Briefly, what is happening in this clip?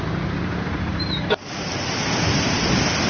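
Heavy rain and storm wind making a steady rushing noise on the microphone.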